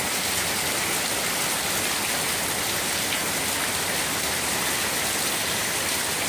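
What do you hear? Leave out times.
Heavy rain falling on a flooded paved yard, drops splashing into standing water in a steady hiss.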